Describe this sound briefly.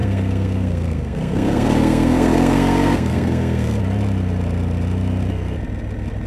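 Honda Africa Twin CRF1000L parallel-twin engine under way, its revs rising and falling with the throttle.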